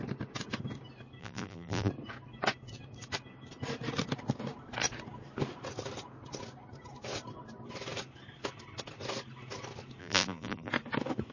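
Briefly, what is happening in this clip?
Plastic Lego bricks clicking and rattling as they are handled and pressed onto a baseplate: many irregular sharp clicks throughout.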